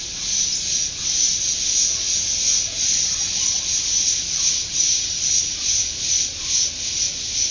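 Dense, shrill chorus of rainforest insects, pulsing a few times a second.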